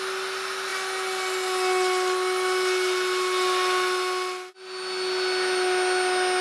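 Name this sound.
router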